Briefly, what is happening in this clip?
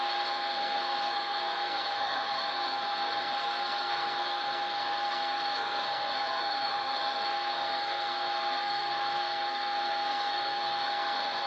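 Metal lathe running at a steady speed: a constant high whine over an even mechanical hum, unchanging in pitch and level.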